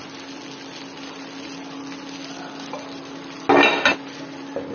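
Appam batter sizzling faintly in a cast-iron appam pan over a steady low hum. A loud metal clatter about three and a half seconds in comes as a steel lid is brought to the pan.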